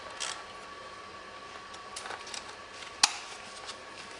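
A ratchet and socket being handled at the bolts of a transmission oil pan: a few faint taps and one sharp metal click about three seconds in, over a faint steady hum.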